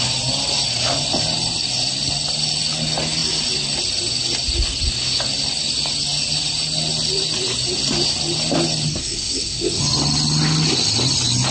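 Insects trilling steadily in the background, over a low wavering hum and a few faint ticks.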